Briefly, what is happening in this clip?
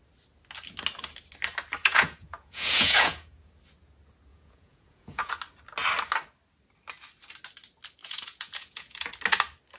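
Clear plastic sheet being peeled off a fused Perler-bead piece and handled, crinkling and crackling in irregular bursts, with a few sharp clicks.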